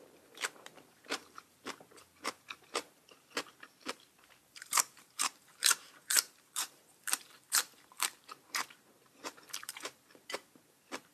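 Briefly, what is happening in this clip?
A person chewing crunchy green papaya salad (som tam) close to the microphone.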